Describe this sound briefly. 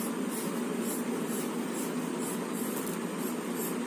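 Pencil scratching on paper as lines are drawn, in many short repeated strokes, over a steady low background hum.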